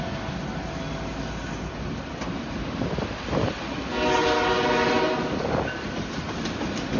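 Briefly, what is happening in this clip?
Union Pacific auto-rack freight train passing close by: the steady rumble of its diesel locomotives gives way to the rumble and rattle of the auto-rack cars rolling over the rails.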